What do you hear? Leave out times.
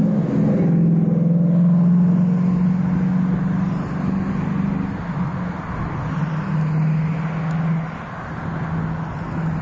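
Road traffic.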